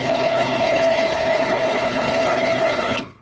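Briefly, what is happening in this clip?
Electric winch on a Can-Am side-by-side reeling in cable in stop-start runs, tightening woven wire fence through a fence stretcher. A steady motor whine that cuts off sharply half a dozen times, its pitch sinking slightly in the last long run as the fence takes up tension.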